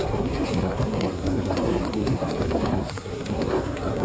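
Wind buffeting the microphone in a low rumble, with irregular knocks and slaps of choppy water against the hull of a moored vessel.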